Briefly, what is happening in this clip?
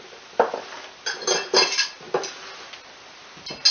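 Dishes and cutlery clinking and clattering on a table as it is set: a run of separate knocks and clinks.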